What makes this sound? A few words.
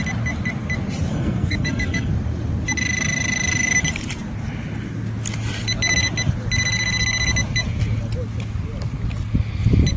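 pinpointer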